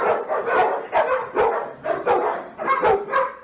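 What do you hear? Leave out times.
Several shelter dogs in their kennel runs barking nonstop, loud and overlapping.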